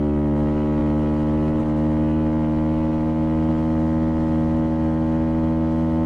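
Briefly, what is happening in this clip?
Venom Thunder 125cc air-cooled single-cylinder four-stroke dirt bike engine at full throttle.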